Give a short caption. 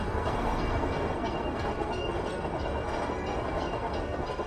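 Passenger train rolling past a railroad crossing, its wheels rumbling and clacking over the rails.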